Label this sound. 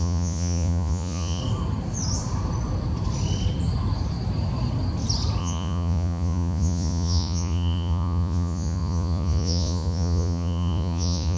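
bird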